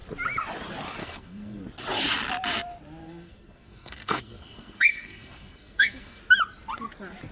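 A dog whimpering: several short, high whines that rise and fall in pitch in the second half. There is a burst of cloth rustling about one and a half seconds in.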